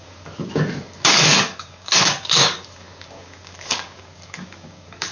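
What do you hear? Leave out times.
Clear adhesive tape being handled and laid onto a laser-cut balsa fuselage.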